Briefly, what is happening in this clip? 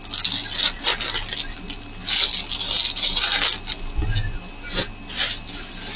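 Clear plastic clothing bags crinkling in several bursts as they are handled.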